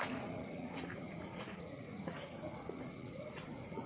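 Insects chirring in a steady high-pitched chorus, with one sharp click shortly after the start and a few fainter ticks.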